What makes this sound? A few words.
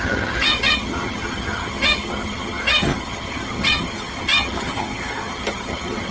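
finch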